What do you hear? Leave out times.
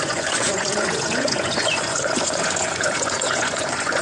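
Water trickling and splashing steadily from the spouts of a bamboo fountain into the water in its wooden-tub basin.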